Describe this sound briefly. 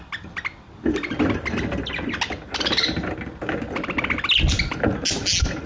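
Budgerigars chirping and chattering in bursts of sharp, high calls.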